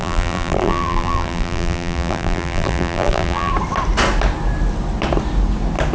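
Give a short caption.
Fingernails picking and peeling clear tape off the edge of a cardboard figure box.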